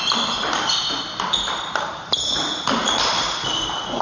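A table tennis rally: the plastic ball clicking quickly back and forth off the rubber bats and the table top, each hit with a short high ping.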